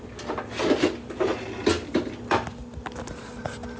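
Hard plastic Road Rippers Hummer H2 toy truck being handled and turned over, giving a few light knocks and clicks, the two loudest about two seconds in and half a second apart.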